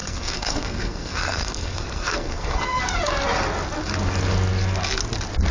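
Gloved hands picking through a tangled nylon fishing net to free crabs, with scattered rustling and small clicks and a single thump near the end.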